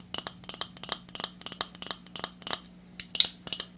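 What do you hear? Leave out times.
Fingernails scratching rapidly over the hard shell of a lobster claw, in runs of fine strokes broken by a few short pauses.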